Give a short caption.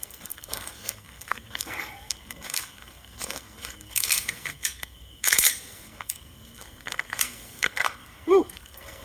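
Irregular light clicks and clacks from pistol magazines and ammunition being handled and loaded.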